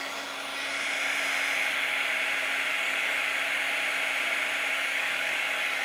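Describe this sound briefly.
Electric heat gun running steadily, a blowing fan whir with a whine, shrinking heat-shrink tubing over a wire.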